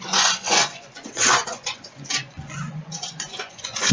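Foil trading-card pack wrapper being torn open and crinkled by hand, a run of short crackles, with a single sharp thump near the end.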